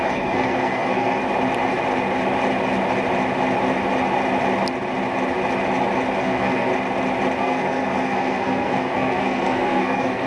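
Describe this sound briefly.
Cincinnati milling machine running steadily under cut, a steady hum with several steady gear-like tones, as its cutter mills a semi-hemispherical socket into a steel part while the rotary table is turned.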